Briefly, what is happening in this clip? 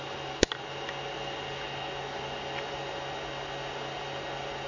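Steady hum of a Creality CR-10 3D printer's cooling fans while its bed and nozzle heat up.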